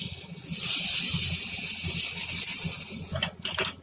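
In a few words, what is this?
syrup pouring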